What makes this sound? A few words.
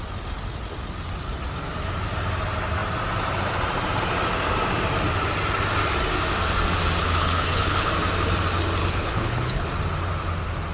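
air compressor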